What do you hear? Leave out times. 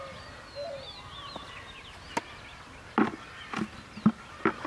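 An iron digging blade striking and prising apart hard, sun-cracked mud clods, a dozen or so sharp knocks at irregular intervals.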